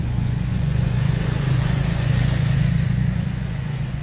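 A motor vehicle's engine going by: a steady low engine note that grows louder around the middle and fades toward the end.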